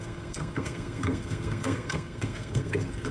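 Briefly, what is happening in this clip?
Scattered small clicks and taps of parts being handled and fitted inside an open turntable chassis.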